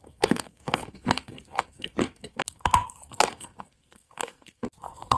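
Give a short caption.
Close-miked biting and chewing of a crunchy food: irregular sharp crunches and crackles with wet mouth sounds between them.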